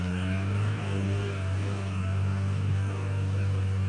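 UAZ-469 off-roader engine running at steady high revs under load as the vehicle drives through a deep mud rut.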